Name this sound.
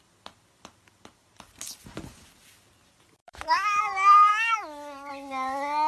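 cat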